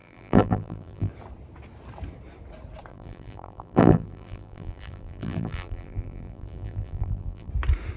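Lengths of timber knocked against a wooden workbench as they are handled: a thump under half a second in and a louder one about three and a half seconds in, with low rumbling handling noise near the end.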